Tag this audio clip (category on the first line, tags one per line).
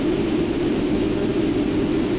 Soundscapes > Nature
soundscape
raspberry-pi
nature
field-recording
modified-soundscape
phenological-recording
alice-holt-forest
weather-data
artistic-intervention
natural-soundscape
data-to-sound
Dendrophone
sound-installation